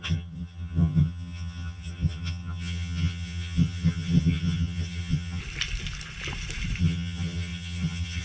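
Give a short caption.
Underwater sound picked up by a spearfisher's camera: a steady low rumble of moving water with a faint hiss, broken by scattered sharp clicks and knocks.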